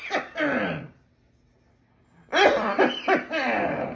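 A person coughing in two bouts: the first dies away about a second in, the second starts about two and a half seconds in and runs on past the end.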